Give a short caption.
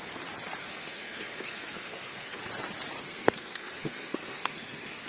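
Steady rain falling, with scattered drops tapping close by, and a thin steady high-pitched whine.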